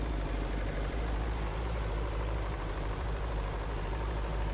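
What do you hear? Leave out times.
1959 Massey Ferguson 35's 2.3-litre four-cylinder diesel engine running steadily under load, pulling a two-furrow mounted plough.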